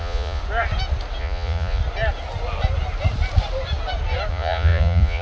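A flock of geese honking over and over, many overlapping calls, with wind rumbling on the microphone.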